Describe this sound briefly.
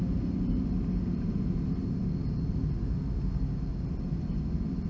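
A low, wavering rumble for most of the time.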